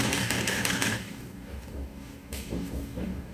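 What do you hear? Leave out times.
Industrial sewing machine stitching faux fur trim pieces together: a rapid needle clatter over the motor's steady hum, in two runs with a short pause between them.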